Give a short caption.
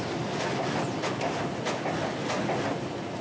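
Booklet-making line (StitchLiner Mark V with trimmer and stacker) running: a steady mechanical clatter broken by irregular sharp clicks.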